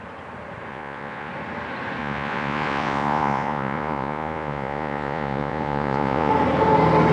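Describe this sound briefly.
A passing vehicle.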